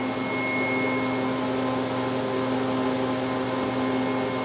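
Dyna Myte 4400 CNC vertical mill humming steadily while powered, with several constant tones and no clunks or clicks, as the spindle orients for a tool change.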